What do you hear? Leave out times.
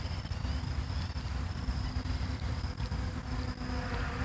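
Wind rumbling on a phone microphone under a steady, high-pitched insect trill.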